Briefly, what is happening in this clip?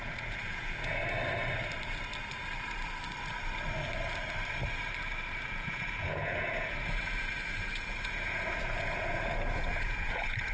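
Underwater sound heard through a camera's waterproof housing.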